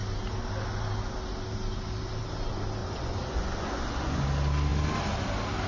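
A car's engine drawing near as it drives up, its low note rising and swelling about four and a half seconds in, over a steady low background rumble.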